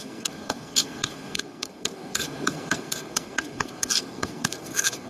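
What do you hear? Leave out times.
Hand-held stone pestle pounding chilies and salt in a coconut-shell bowl.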